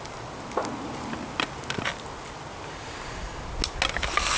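Light taps and scrapes of a wooden spatula and a small frying pan against a metal plate as an omelette is slid out of the pan, with two sharp clicks of metal on metal near the end.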